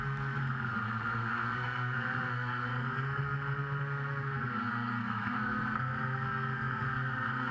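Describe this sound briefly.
QAV400 quadcopter's four brushless motors and 8-inch props running, heard from the camera mounted on the craft: a loud, steady whine.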